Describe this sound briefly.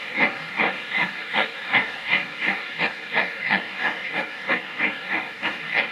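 Steam locomotive working hard as it pulls away with a train of coaches: a regular chuff of exhaust beats over a steady hiss of steam from the cylinder drain cocks.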